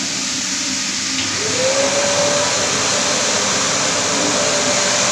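Carpet-cleaning machines running on foamed carpet: a rotary floor scrubber and a wet vacuum give a steady rushing noise. About one and a half seconds in, a motor whine rises in pitch and then holds steady as the sound gets a little louder.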